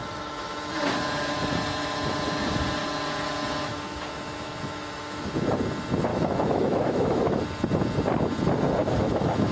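Steady multi-tone whine of the truck crane's electric-motor-driven hydraulic pump running under test. It grows louder about half a second in. About five and a half seconds in, a louder, rough, uneven noise takes over.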